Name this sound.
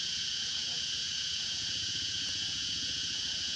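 insects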